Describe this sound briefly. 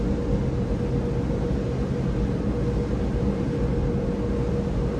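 Car wash dryer blowers running, heard from inside the car's cabin.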